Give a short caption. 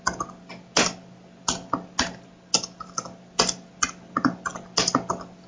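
Computer keyboard being typed on.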